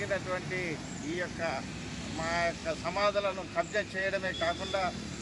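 A man speaking continuously to reporters, with short pauses, over a steady low background hum.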